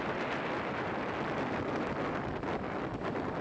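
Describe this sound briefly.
Outboard motor running at speed on an inflatable boat, a steady drone.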